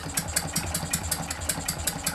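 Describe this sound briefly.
Twin-cylinder model hot-bulb semi-diesel engine running steadily on kerosene, with a fast, even ticking beat from its running gear.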